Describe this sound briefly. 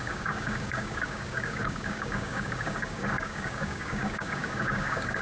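Water lapping and trickling along the hull of a folding kayak as it is towed slowly through calm river water, with many small crackling splashes and drips.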